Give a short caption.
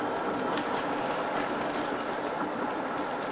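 Steady noise of a car heard from inside its cabin, its engine running with a faint steady hum.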